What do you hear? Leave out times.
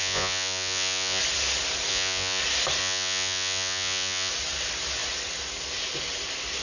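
Chicken, mushrooms and vegetables sizzling as they fry in a stone-coated nonstick wok while a wooden spatula stirs them, with scattered light knocks of the spatula against the pan.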